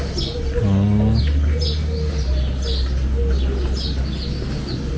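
Small birds chirping in quick, short, high calls, several a second, with one brief lower call about a second in, over a steady low hum.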